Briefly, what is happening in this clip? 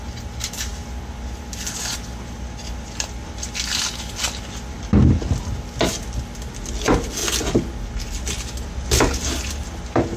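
Kitchen knife knocking and scraping on a plastic cutting board as small onions are peeled by hand, with the dry papery onion skins rustling and crackling.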